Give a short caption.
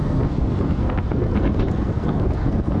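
Steady wind noise buffeting the microphone of a camera riding on a bicycle at speed, with faint clicks and knocks scattered through it.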